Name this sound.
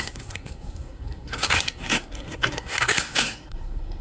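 wrapping paper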